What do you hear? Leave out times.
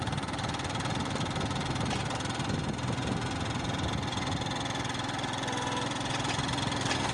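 A vehicle engine running steadily while on the move, with a constant rush of road noise.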